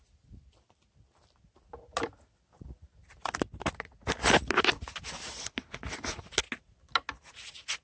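Handling noise of a camera being picked up off its mount: irregular scraping, rattling and knocking right at the microphone, busiest and loudest about halfway through.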